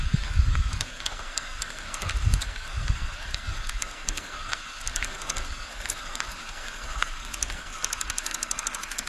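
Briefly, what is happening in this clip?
Outdoor swamp ambience.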